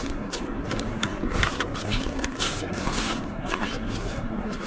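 Digging by hand through loose rock and dirt in a quartz crystal pocket: irregular scraping with small clicks of stone on stone.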